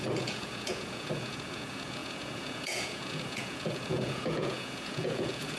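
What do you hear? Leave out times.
Small irregular metallic clicks and scrapes of a pick and tension tool working the levers inside a Yale lever lock.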